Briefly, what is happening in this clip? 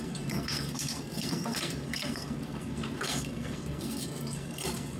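Hard binchotan charcoal sticks clinking against each other and against metal tongs and a steel bowl: a run of many sharp, bright, glassy clinks, some close together, some spaced out.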